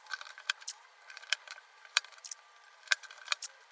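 Masking tape being laid in strips across a painted panel and pressed down by hand: faint, irregular crackles and ticks, a few a second.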